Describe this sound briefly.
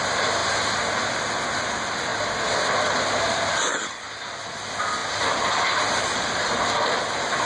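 High-reach demolition excavator running steadily while it breaks up a brick building.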